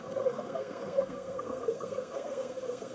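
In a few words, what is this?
regulator bubbles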